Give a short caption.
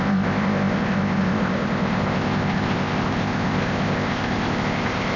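Miniplane Top 80 paramotor's two-stroke engine, geared down to its propeller, being run up to full throttle.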